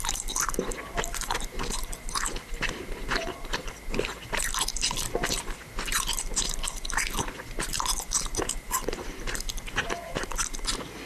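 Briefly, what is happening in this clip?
A person chewing gummy candies with her mouth closed, close to the microphone.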